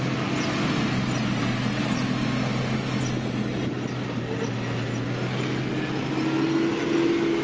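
SDLG motor grader's diesel engine running steadily under load as the grader blades loose earth, growing louder about six and a half seconds in.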